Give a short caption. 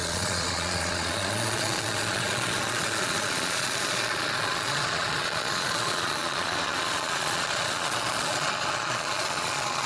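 International Harvester farm tractor engine running hard under load as it drags a weight-transfer pulling sled, a loud steady drone.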